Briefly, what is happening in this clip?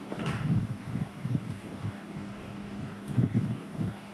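Luminous home inverter humming steadily as it charges the battery, its cooling fan running.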